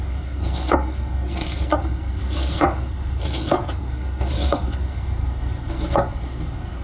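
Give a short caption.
Kitchen knife chopping nectarine into chunks on a cutting board.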